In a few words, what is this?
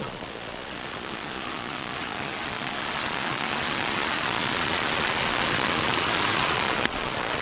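waterfall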